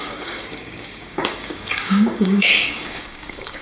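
Close-miked eating: a couple of sharp wet mouth smacks while chewing, the louder one about two and a half seconds in, with a short closed-mouth hum of 'mm-mm' just before it.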